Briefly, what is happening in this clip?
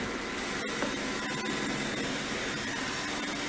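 iRobot Roomba 605 robot vacuum running on a hard laminate floor: a steady whir of its suction motor and brushes, with a few sharp knocks scattered through.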